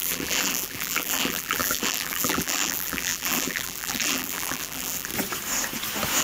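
13-day-old puppies suckling at their mother: faint, irregular wet sucking and smacking sounds, several a second.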